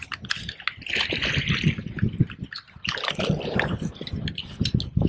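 Water splashing and sloshing in short irregular bursts as a hooked fish is played at the surface and brought to the net.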